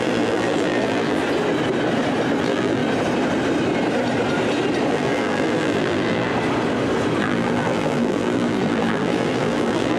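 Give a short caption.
Double-stack intermodal container well cars rolling past: a loud, steady rumble of steel wheels on rail with clickety-clack over the joints, and a faint high wheel squeal drifting in and out.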